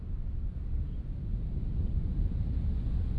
Jiuxianglan, Taimali Township 台東縣 - on the beach
on the beach, Sound of the waves
Taitung County, Taiwan, April 2018